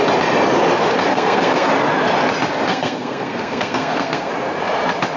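Passenger train passing at speed: a steady rush of rail noise with the wheels clicking over the rail joints, loudest at the start and easing off a little toward the end.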